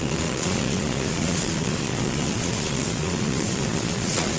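Inside an R142 New York City subway car under way in the tunnel: a loud, steady rumble of wheels on rail and running gear, with a faint click near the end.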